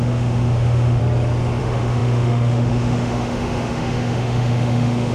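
A generator engine running steadily at constant speed, giving a loud, even low hum.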